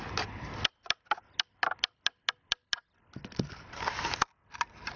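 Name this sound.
saw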